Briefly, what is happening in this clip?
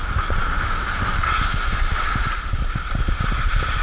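Skis scraping and hissing over packed snow during a downhill run, with wind rushing on the camera's microphone: a steady rumbling hiss that swells and eases with speed.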